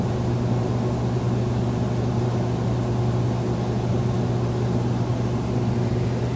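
Magic Chef compact top-load washing machine running, a steady motor hum with a strong low drone, its tub turning in the spin cycle.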